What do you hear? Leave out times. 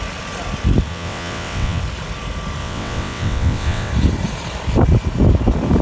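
Floatplane engine running as the plane taxis on the water, a faint steady hum beneath irregular low rumbling gusts of wind on the microphone.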